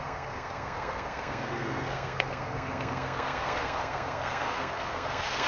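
Steady rush of shallow river water, with splashing from someone wading through it near the end.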